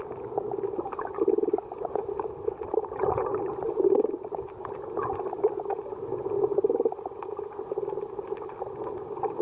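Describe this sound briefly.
Underwater ambience: a steady, muffled hum with constant light crackling and clicking, as heard below the surface.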